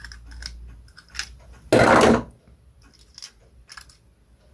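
Small metal clicks and scrapes of needle-nose pliers working the follower and spring out of an opened sashlock case, with one louder rasping noise lasting about half a second about one and a half seconds in.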